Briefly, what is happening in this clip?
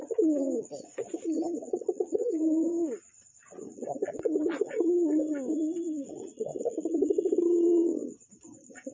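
Domestic pigeons cooing, several birds overlapping in long wavering bouts.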